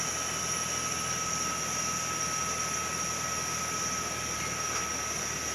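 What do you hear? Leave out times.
Steady high-pitched whine of jet aircraft turbines on an airport apron: two fixed tones over an even rushing noise, with a low rumble underneath that shifts in pitch a few times.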